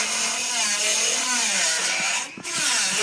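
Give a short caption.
Power drill boring up into the underside of a rain gutter, its motor pitch wavering under load.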